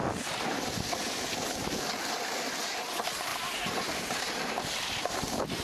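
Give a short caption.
Wind rushing over the microphone and a snowboard's edge scraping across packed snow as the rider carves downhill: a steady rush of noise.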